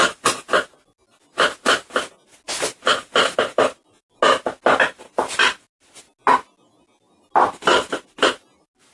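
A large kitchen knife sawing through layers of raw buttered filo pastry with a walnut and almond filling in a glass baking dish, in short strokes that come in quick runs of three to five with brief pauses between.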